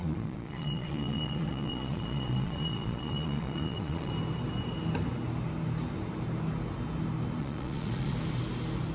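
Stationary Sydney Trains double-deck electric train humming steadily at the platform. A high steady tone sounds for about four seconds and ends in a click, and a hiss of released air comes near the end.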